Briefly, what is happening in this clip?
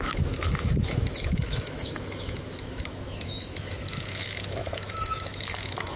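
Small birds chirping in open country.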